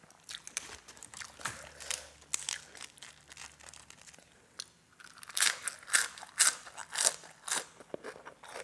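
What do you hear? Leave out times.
A person eating up close: wet chewing and crunching of a som tam meal.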